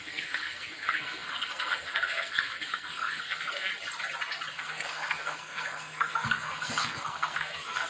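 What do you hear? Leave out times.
Steady rushing background noise, like running water.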